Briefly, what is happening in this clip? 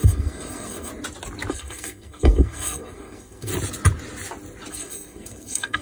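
Scattered clicks and knocks of metal parts being handled on an opened electric motor.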